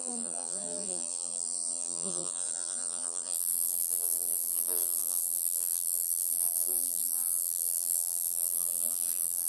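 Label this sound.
voices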